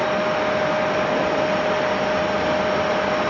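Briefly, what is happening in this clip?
Jet airliner engines running at a steady idle: an even rushing hiss with a constant whining tone that neither rises nor falls.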